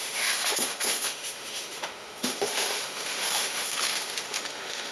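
Plastic wrapping crinkling and rustling in irregular crackles as the packed glass linear scales are handled in their cardboard shipping box.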